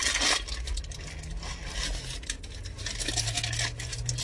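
Paper napkin and the wrap's paper wrapper rustling and rubbing as food is handled, with a burst of rustling right at the start and small scrapes and clicks after.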